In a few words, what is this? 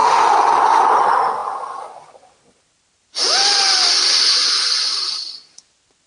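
breathing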